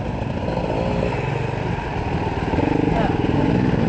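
Several dirt bike engines idling together in a steady, even run, with voices faintly in the background.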